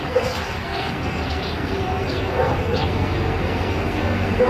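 Small birds chirping repeatedly in short, quick, falling notes, faint, with a few soft low sounds in between.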